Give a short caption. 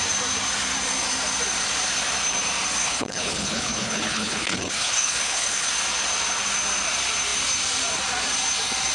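Jet engine of the Predator jet car running loud and steady.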